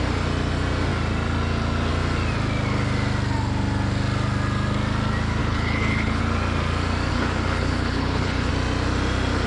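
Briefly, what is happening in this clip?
Can-Am Outlander 800 Max XT ATV's V-twin engine running steadily as the quad is ridden.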